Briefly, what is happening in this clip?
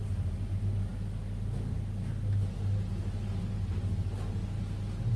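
Steady low mechanical rumble, with a few faint light clicks.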